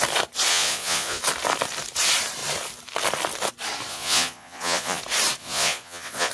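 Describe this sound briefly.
Dry dusty dirt mixed with confetti and glitter, poured and crumbled by hand, crunching and crinkling in irregular bursts.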